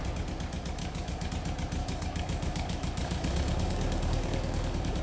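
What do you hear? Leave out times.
Air-cooled VW flat-four engine running steadily at about idle through a stainless-steel high-performance sport muffler for the T2 Bay Window Bus.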